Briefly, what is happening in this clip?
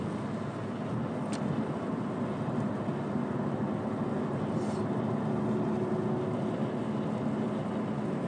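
Steady road noise heard from inside a car cruising on a highway: tyre rumble and engine drone with a low, even hum.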